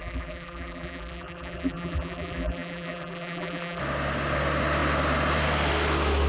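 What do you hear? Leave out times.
Lanka Ashok Leyland truck running as it drives past.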